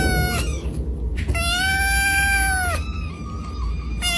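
Kitten meowing: a short meow ending about half a second in, a long drawn-out meow of about a second and a half, and another beginning near the end.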